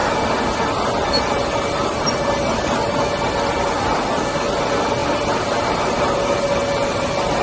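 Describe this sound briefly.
Steady ventilation and machinery hum in an accelerator tunnel: an even rush of air noise with a few constant tones over it.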